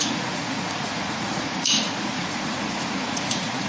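A single sharp snip of hand scissors, a crisp click about two seconds in, over a steady low hum.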